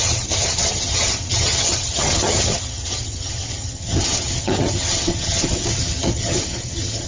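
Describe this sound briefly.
Thin plastic garbage bag rustling and crinkling as it is handled while a wastebasket is emptied.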